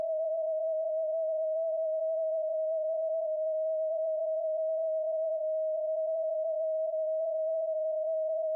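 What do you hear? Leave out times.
A 639 Hz pure sine tone held steady and unbroken at one pitch and level.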